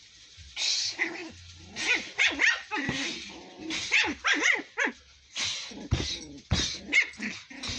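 Small white puppy giving a run of short, high-pitched barks and yaps at irregular intervals, play barking at a person's hand.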